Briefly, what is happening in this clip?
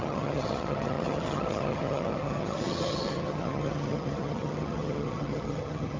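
Tram running on its rails with a steady rumble.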